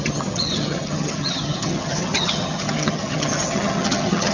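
Outdoor ambience: a steady low hum under a series of short, high, falling chirps that repeat every half second to a second, with a few faint clicks.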